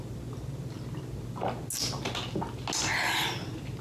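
Handling sounds at the table: a few light clicks and knocks from a plastic water bottle and a spoon against a glass baking dish, with a short rustling hiss about three seconds in.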